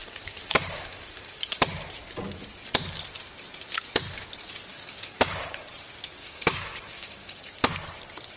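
Gränsfors Bruks small forest axe chopping into a standing tree trunk: nine sharp strikes about a second apart, stopping abruptly near the end.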